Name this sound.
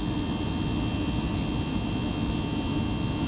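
jet engine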